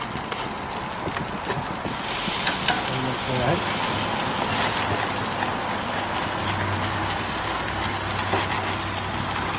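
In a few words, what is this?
sizzling meat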